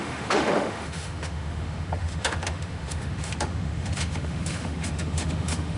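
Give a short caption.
Hand ratchet wrench clicking in quick runs as bolts are backed out of a lawn mower engine's plastic shroud.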